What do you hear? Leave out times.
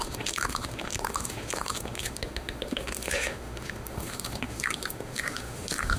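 Close-miked ASMR mouth sounds: a fast, irregular run of wet clicks, smacks and nibbling, eating sounds mimed right at the microphone.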